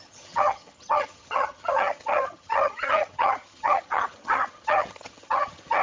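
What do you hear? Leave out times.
Beagles baying with short, repeated barks: the hounds giving tongue on a rabbit's scent line.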